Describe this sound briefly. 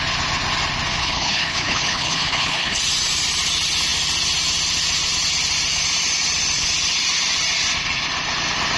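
Homemade engine-driven circular saw ripping coconut-palm trunk into planks.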